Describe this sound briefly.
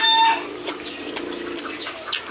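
Domestic chickens clucking.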